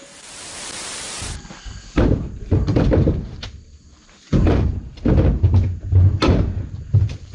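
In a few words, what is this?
oil palm bunch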